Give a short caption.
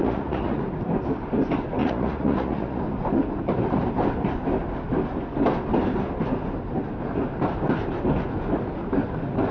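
Railway carriage running along the track, heard from an open carriage window: a continuous rumble of wheels on rail with many sharp, irregular clicks.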